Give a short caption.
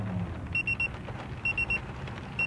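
Smartphone alarm going off.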